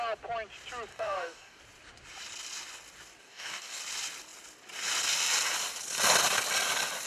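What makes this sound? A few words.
skis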